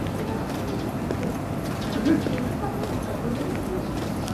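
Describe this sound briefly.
Footsteps on pavement: irregular clicking of shoes, over indistinct chatter of passers-by.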